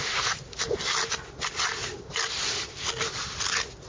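Crackling, crunching rustle of wet rockweed and beach gravel being dug through by hand, a run of irregular short crackles.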